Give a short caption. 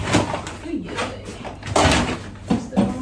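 Kitchen tidying: scattered knocks and clatter of items and cupboard doors as things are put away.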